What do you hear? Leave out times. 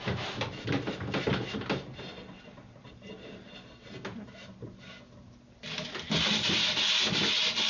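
A wooden axe handle being worked down by hand.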